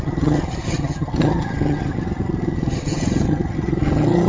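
A 125cc single-cylinder four-stroke pit bike engine revving up and down under throttle while the bike is ridden over a dirt trail. Its pitch climbs near the end.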